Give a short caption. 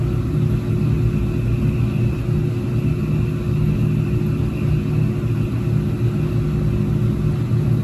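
Steady low background hum with a faint hiss, unchanging throughout, with no distinct events.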